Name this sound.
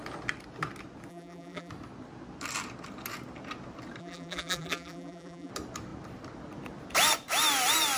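cordless drill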